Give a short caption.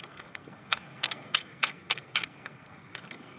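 Metal screwdriver tip picking and scraping in gritty sand and stone, digging a crystal out of the rock.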